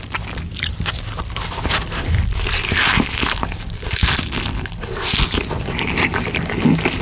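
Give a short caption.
Close-miked mukbang eating sounds: a Lotteria Hanwoo burger with shredded lettuce being bitten and chewed.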